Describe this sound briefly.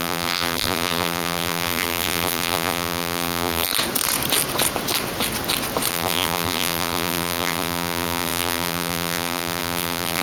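Striped skunk eating small crumbs off a carpet.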